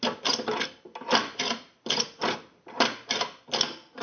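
Single-slot payphone's metal vault door being seated and locked with a key: a run of irregular metallic clicks, rattles and scrapes, two or three a second.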